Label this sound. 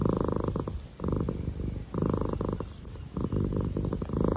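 cat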